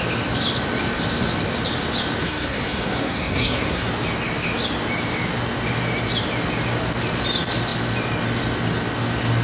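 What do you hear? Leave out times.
Sparrows chirping, many short repeated chirps throughout.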